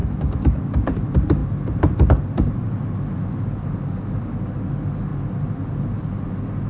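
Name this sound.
keyboard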